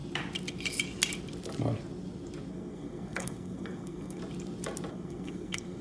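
A few scattered light clicks and taps of plastic connectors and wires being handled on a hard tabletop: the cigarette-lighter plug lead and small driver box of an LED strip kit. A steady low hum runs underneath.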